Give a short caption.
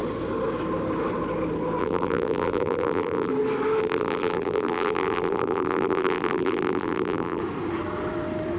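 Unlimited hydroplane's Lycoming turbine engine running at speed on a pass.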